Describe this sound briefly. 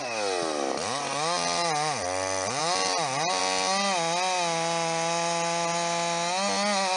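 Two-stroke chainsaw cutting crosswise through a large log.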